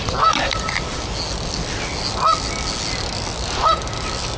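Goose honking: three single honks spaced a second or two apart, with a few faint clicks about half a second in.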